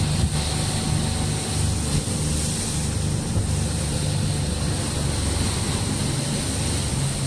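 Small motorboat under way: its engine runs steadily with a low drone, mixed with rushing wind on the microphone and water splashing along the hull.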